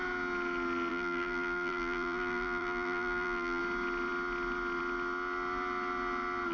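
2005 Yamaha R6's 600 cc inline-four engine running steadily at high revs, around 12,000 rpm, at about 105 mph. The pitch drops slightly near the end.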